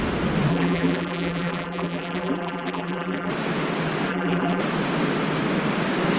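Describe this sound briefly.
Rushing of sea surf against the coastal lava cliffs, a steady wash that swells and fades.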